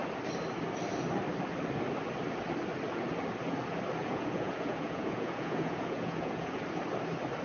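Steady, even background noise with no distinct events, like room or fan noise.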